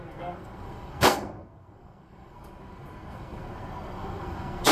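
Two rifle shots about three and a half seconds apart, each a sharp crack with a brief echo off the walls of an indoor range.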